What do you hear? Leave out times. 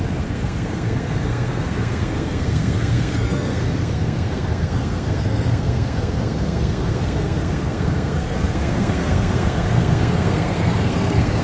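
Road traffic rolling slowly past at close range: pickup truck and SUV engines and tyres, over a steady low rumble of wind on the microphone.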